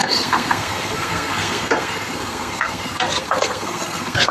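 Water spraying from a hose onto a steel-tube rickshaw frame: a steady hiss with scattered knocks and clicks at irregular times.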